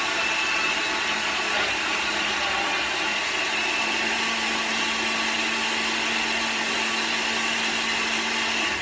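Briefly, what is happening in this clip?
A run of short clicks and knocks.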